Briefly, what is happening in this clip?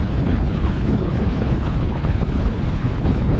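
Steady wind noise buffeting the microphone, a continuous low rumble with hiss above it and no distinct events.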